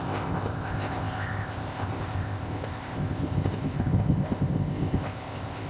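Wind buffeting the microphone of a moving motorcycle, with the bike's engine running steadily underneath.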